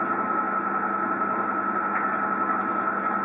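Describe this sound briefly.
Steady machine hum with a constant whine, broken by a few short, sharp clinks or knocks.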